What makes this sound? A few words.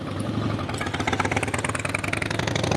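vehicle engine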